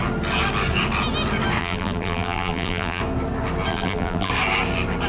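A flock of greater flamingos calling, many goose-like honks overlapping without a break, over a steady low rumble.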